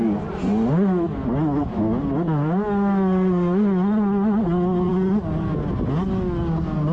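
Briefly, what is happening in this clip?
A 125cc two-stroke motocross bike engine revving hard. The pitch rises and falls over and over as the throttle is worked, with a couple of longer spells held steady at high revs.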